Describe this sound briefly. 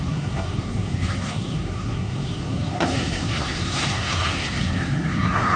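Water sloshing and splashing in an aluminium basin as raw pork is washed by hand.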